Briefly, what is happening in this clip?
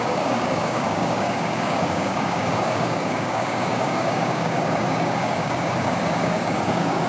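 Steady hiss of a pond fountain's tall water jet falling back onto the water.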